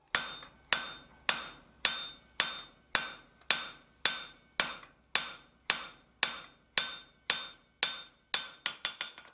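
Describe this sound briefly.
Blacksmith's hammer forging a red-hot steel bar on an anvil.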